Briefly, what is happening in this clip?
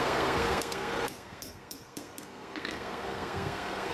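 Hand hammer striking a small metal ring held in tongs on an anvil.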